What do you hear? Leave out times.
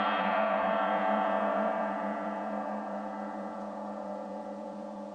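A gong ringing out and slowly dying away, its high overtones fading first while a deep hum with a slow pulsing beat lingers.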